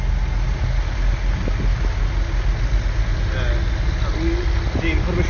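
Low, steady rumble of a moving vehicle's engine and road noise, with voices talking over it from about three and a half seconds in.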